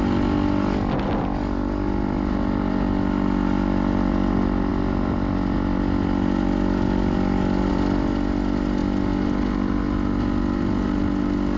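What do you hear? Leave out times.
An engine running steadily at an even speed.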